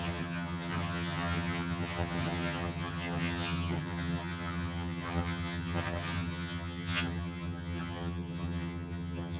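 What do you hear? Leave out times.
Shallow river water sloshing and trickling as a person and a dog wade through it, over a steady low rumble.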